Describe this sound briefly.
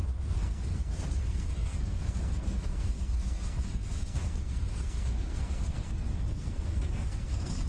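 Freight train cars (covered hoppers and boxcars) rolling past close by: a steady heavy rumble, with wheels clicking and knocking now and then over the rail joints.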